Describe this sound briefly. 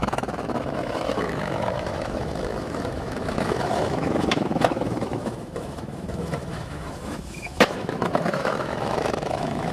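Skateboard wheels rolling over brick pavers in a continuous rough grind, with about five sharp cracks of the board striking the ground during tricks.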